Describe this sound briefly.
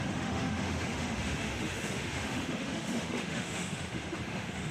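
VL10U electric locomotive with a freight train passing close by.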